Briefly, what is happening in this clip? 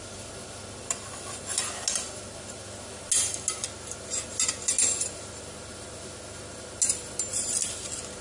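Kitchenware clinking and knocking as a pancake is lifted from a frying pan onto a plate: a spatula and the plate striking the pan in about a dozen sharp, irregular clinks.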